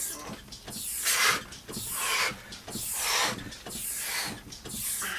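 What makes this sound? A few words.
heavy breathing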